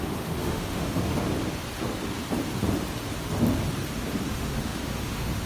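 Heavy rain falling steadily in a thunderstorm.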